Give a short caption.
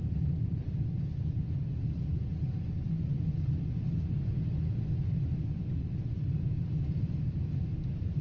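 Airliner cabin during the takeoff roll and initial climb: a loud, steady, deep rumble of the jet engines at takeoff power and the run along the runway, heard from a window seat.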